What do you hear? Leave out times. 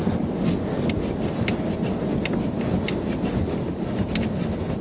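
Hands pushing a seat heater pad in under a car seat cushion's fabric cover: continuous rubbing and rustling of cloth and pad, with scattered small clicks and knocks.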